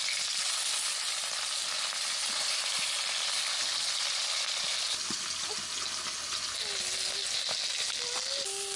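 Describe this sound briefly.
Fish frying in oil in a steel karahi, a steady sizzle.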